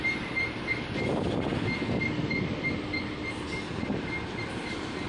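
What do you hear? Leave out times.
Low steady rumble of a container ship's and its tugboat's engines while berthing.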